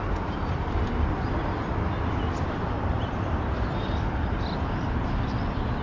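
Steady low rumble of outdoor background noise, with a few faint ticks.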